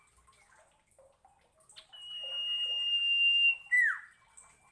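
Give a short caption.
Common iora (sirtu/cipoh) singing: a long, steady whistle that swells in volume and ends in a quick downward slur.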